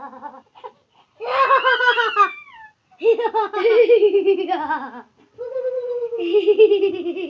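A young child laughing in high-pitched giggles, three long bouts with short breaths between them.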